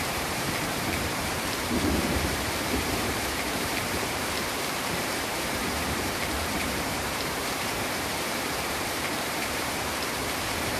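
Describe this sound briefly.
Heavy rain pouring steadily, with low rumbles of thunder rising briefly several times.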